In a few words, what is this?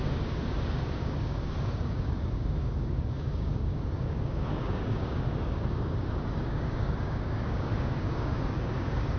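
ocean waves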